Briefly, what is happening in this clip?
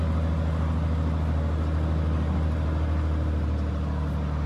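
An engine running steadily at low speed.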